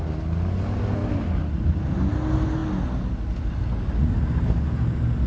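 Engine of an old military jeep revving up and down under load as it churns through deep mud, its pitch rising and falling several times over a steady low rumble.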